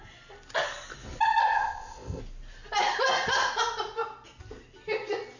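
People laughing hard, with loud high-pitched laughs about half a second in and again around two and a half to three and a half seconds in.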